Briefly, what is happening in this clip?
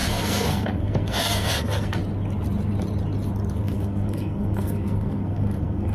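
Cat biting and chewing blades of cat grass: small crisp clicks and tearing.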